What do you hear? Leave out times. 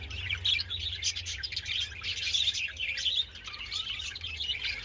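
Budgerigars chattering and chirping in a continuous busy warble.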